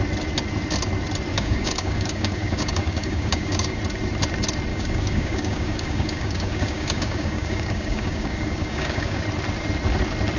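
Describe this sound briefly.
Ride noise inside the cabin of a Better.bike PEBL pedal-electric vehicle on a wet road: a steady low rumble with a constant whine.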